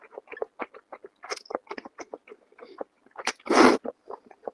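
Noodles being slurped and chewed close to the microphone: a run of small wet mouth clicks, with a loud slurp about four seconds in.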